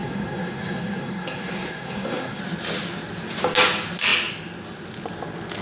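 Two sharp clatters of kitchenware, a dish or utensil knocked against a pot, about half a second apart near the middle, the second ringing briefly, over a low steady kitchen hum.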